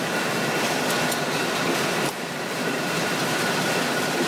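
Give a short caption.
Wire drawing machine running: a loud, steady mechanical noise with a steady high-pitched whine as its capstan drum turns and pulls wire through the die.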